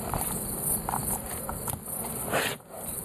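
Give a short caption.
Night insects chirping in a dense, steady high-pitched pulsing chorus, with scattered small knocks and rustles of hands working a fish free of a net.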